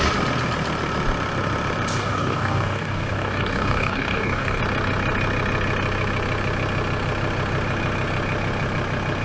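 Volkswagen LT35 TDI diesel engine idling steadily with an even, regular beat.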